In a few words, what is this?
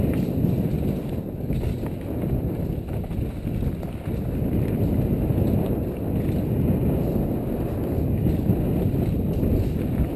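mountain bike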